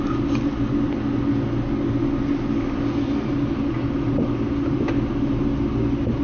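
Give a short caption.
Grey kitten purring steadily while being stroked, a continuous low rumble, with a few faint clicks along the way.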